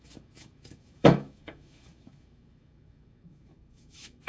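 A deck of oracle cards being handled and cut: light clicks and rustles, with one sharp knock about a second in and a smaller one just after, then a few more clicks near the end.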